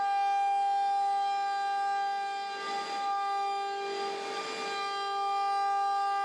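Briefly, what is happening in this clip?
Multicam 2412 CNC router's spindle running with a steady high whine of several held tones as it cuts a clear plastic sheet, with swells of cutting noise now and then.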